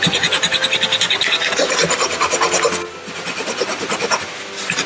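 Pencil scratching on paper in quick short strokes, several a second, as it traces over a paper stencil to transfer its outline. The strokes break off briefly about three seconds in and again near the end.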